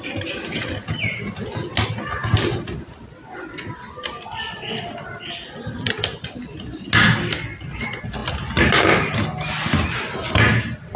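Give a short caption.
Hands handling insulated electrical wires on a plastic switchboard: faint rustling and small clicks.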